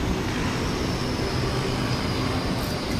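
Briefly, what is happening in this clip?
Steady outdoor background noise with an uneven low rumble.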